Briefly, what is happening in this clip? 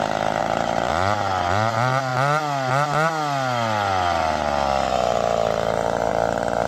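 McCulloch 1010 two-stroke chainsaw with a .325 full-chisel chain, running at full throttle as it cuts log rounds, holding one steady high note for long stretches.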